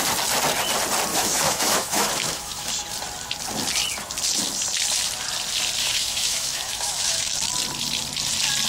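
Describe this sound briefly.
Water spraying and spattering onto a car's bodywork during the final rinse of a hand wash.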